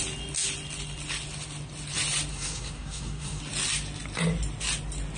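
Scissors snipping through metallic foil gift-wrap paper, with the foil crinkling as it is handled; a few sharp snips come at irregular intervals.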